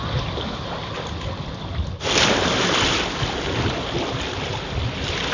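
Small waves washing against shoreline rocks, with wind on the microphone; the noise turns suddenly louder a little over two seconds in.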